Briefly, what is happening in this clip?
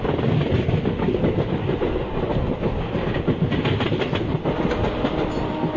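Passenger train running on broad-gauge track, heard from on board: a steady, loud rumble of the moving coach, with the wheels clacking over rail joints.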